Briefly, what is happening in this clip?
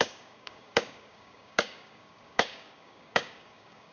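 Hand hammer forging hot steel from an old adjustable wrench into a knife blade.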